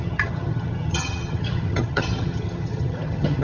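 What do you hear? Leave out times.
A few scattered light clicks over a steady low hum.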